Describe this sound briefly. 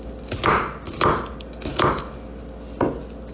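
Chef's knife chopping a yellow pepper on a wooden cutting board.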